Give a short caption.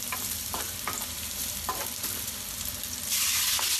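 Sliced onions frying in a frying pan, stirred with a wooden spatula that taps and scrapes the pan.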